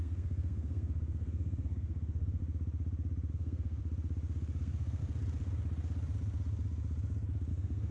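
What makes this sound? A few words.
ATV engine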